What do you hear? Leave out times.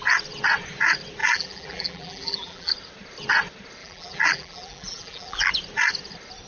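Australian pochard (hardhead) calling.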